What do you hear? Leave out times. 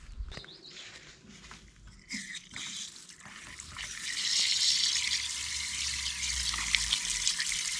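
Water running or splashing steadily, after a few light scattered knocks and rustles.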